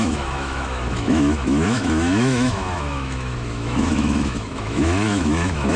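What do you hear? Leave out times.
Yamaha YZ250 two-stroke dirt bike engine being ridden hard on a tight trail. It revs up and drops back again and again.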